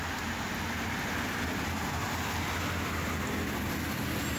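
Steady traffic noise on a rain-wet road: the hiss of car tyres on the wet surface with a low engine rumble underneath.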